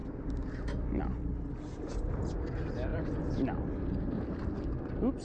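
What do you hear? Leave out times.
A boat's engine running steadily, with muffled voices in the background.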